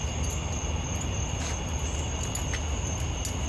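A steady, even, high-pitched chorus of night insects, typical of crickets, with a few faint metallic tinkles scattered through it.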